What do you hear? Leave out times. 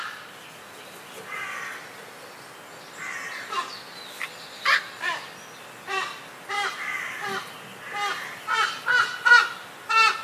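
A large black corvid of the crow family giving a run of harsh caws.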